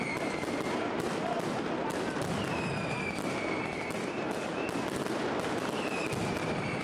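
Mascletà firecrackers going off in a fast, unbroken crackle of loud bangs. A falling whistle from whistling fireworks rises over the cracks about three times: near the start, around three seconds in, and near the end.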